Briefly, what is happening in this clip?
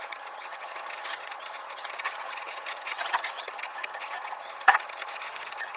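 Scattered small crackles and rustles.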